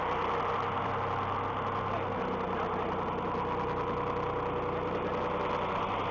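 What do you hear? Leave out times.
A vehicle engine running steadily.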